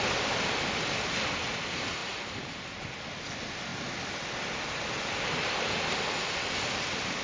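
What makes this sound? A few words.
sea waves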